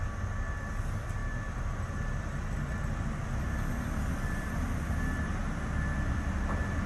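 A concrete pump truck's diesel engine running steadily at a distance, working the hydraulics as the operator tries to lift the boom and right the tipped-over truck, with a faint steady high whine above the low rumble.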